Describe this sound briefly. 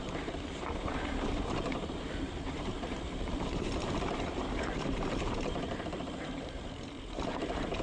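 Mountain bike descending a rough dirt and rock trail: the tyres crunch over the ground and the bike rattles over bumps, with rapid mechanical ticking from the coasting freewheel.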